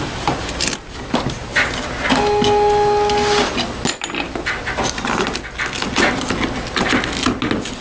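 Scattered clicks and knocks of Folbot Edisto folding-kayak frame parts being handled and fitted into place, with a short steady tone lasting about a second near the middle.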